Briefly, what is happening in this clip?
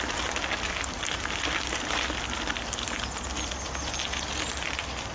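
Mountain bike tyres rolling over a gravel path: a steady crackle of grit with many small clicks and rattles, over a low wind rumble on the microphone.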